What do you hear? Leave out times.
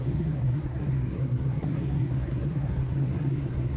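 A car driving steadily along a city road: a constant low rumble of engine and tyre noise.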